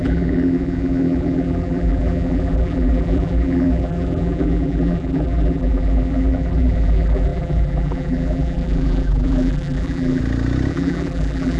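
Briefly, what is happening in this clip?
BMW GS adventure motorcycle's boxer-twin engine running steadily at low road speed, about 25 to 28 km/h, on a rough gravel track, heard from on the bike.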